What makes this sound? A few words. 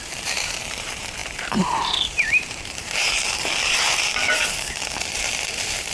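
spoon and pan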